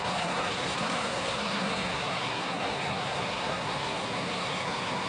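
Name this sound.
truck engine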